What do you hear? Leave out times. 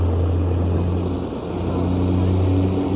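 Propeller airplane's engine and propeller droning steadily, heard from inside the cabin, with a deep hum.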